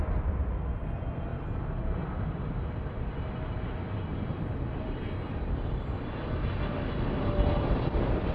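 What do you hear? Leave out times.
Jet engines of a Boeing 777-300ER on final approach.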